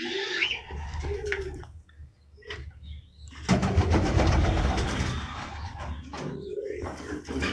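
Caged fancy pigeons cooing, in low repeated calls. About halfway through comes a louder burst of scratchy, clicking noise.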